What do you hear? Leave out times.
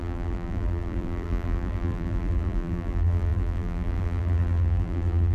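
City street traffic.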